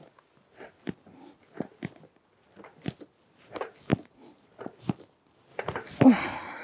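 Irregular clicks and knocks from a Mountain Trike lever-drive wheelchair as its levers are pumped to drive it over grass, with a loud, strained breath near the end.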